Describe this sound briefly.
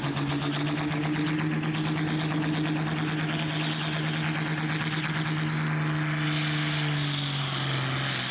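Diesel engine of an International sport-class pulling tractor running flat out under load as it drags the weight sled, a steady, high engine note.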